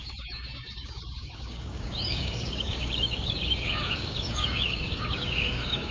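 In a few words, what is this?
birds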